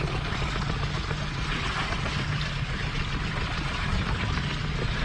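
A boat's engine running steadily, a low hum under an even hiss of water and air.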